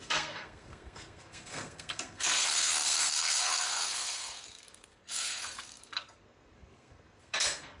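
A power tool run in two bursts, a long one of about two and a half seconds that fades off, then a shorter one, taking off the nuts of the carriage bolts that hold the mower deck's lower half. Sharp metal clicks and a knock from handling the tool and parts come before and after.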